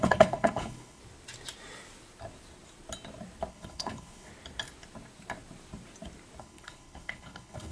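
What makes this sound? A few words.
faucet parts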